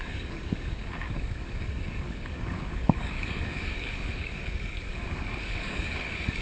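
Wind noise on the microphone: a low steady rumble with faint hiss, and a small click about three seconds in.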